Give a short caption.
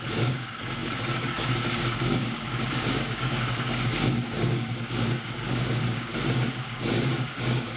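Engine of a custom 1969 Chevrolet Camaro running at low speed as the car is maneuvered onto a car-hauler trailer.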